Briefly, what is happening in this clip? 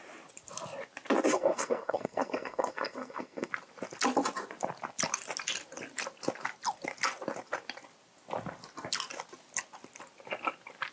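Close-miked chewing and wet mouth clicks of a person eating spoonfuls of soft, saucy spicy stir-fried tofu (dubu duruchigi), with a couple of short lulls between mouthfuls.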